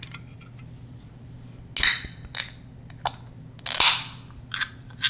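Sharp clicks and knocks of hard drink things being handled close to the microphone ahead of a pour. There are six in all, and two loud ones about two seconds apart have a short ringing tail.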